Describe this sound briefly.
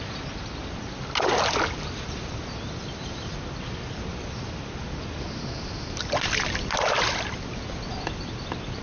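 Five short water splashes, two of them close together, as a hooked F1 carp thrashes at the surface while being played on a pole, over a faint steady outdoor hiss.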